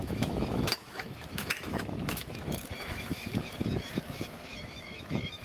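BMX bike rolling on a concrete skatepark surface, the tyre rumble heavy at first and dropping away about half a second in, followed by scattered sharp clicks and knocks from the bike and its wheels on the concrete.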